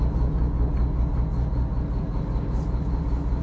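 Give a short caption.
Fishing boat's engine running steadily, a low drone.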